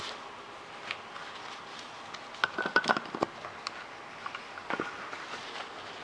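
Handling noise from a plastic lens-shaped thermos mug, its lens cap and its cloth drawstring pouch: scattered light clicks and rustles, with a quick run of sharp clicks about three seconds in and another click about five seconds in.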